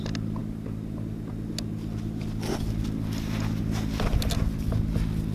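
Steady low mechanical hum under light rustling and scattered clicks of footsteps on grass, with a heavier bump about four seconds in.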